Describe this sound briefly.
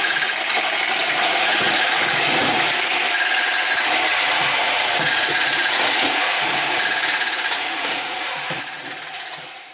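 Two 1970s Tomy Karate Robot toys running, their small motors and plastic gear trains making a dense, steady rattling whir, with a few sharp plastic knocks as they clash.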